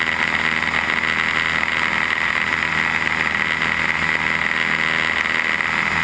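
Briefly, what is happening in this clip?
Cessna 172's piston engine and propeller running steadily at power, heard from outside the cabin with wind rushing over the microphone.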